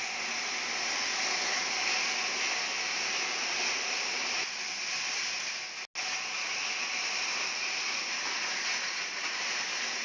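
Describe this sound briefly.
Steady, even rushing noise of running machinery.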